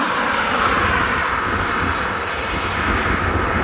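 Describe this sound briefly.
Fendt 939 tractor and Krone BiG Pack big square baler running steadily while baling hay.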